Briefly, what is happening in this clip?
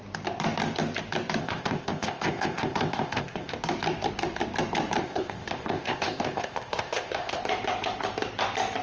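An egg being beaten by hand in a clear plastic tub.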